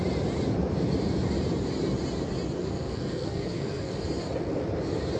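Steady rumbling wash of wind and sea surf at a rocky shore, with no distinct events.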